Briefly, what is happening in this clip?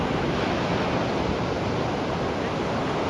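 Ocean surf washing onto a beach: a continuous hiss and rumble of breaking waves that swells gently in loudness now and then.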